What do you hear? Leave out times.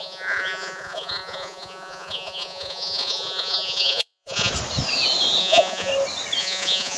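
Birdsong from several birds.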